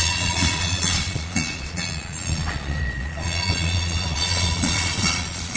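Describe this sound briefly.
Freight train of tank cars rolling past: a steady rumble of steel wheels on the rails, with brief high wheel squeals now and then.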